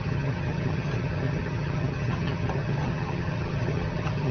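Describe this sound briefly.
Steady low mechanical hum of a running machine, unchanging throughout, with a few light ticks.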